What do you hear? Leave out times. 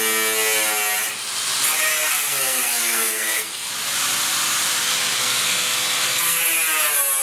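Electric angle grinder with a thin cut-off wheel cutting through sheet steel.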